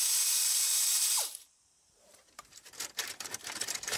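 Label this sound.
air ratchet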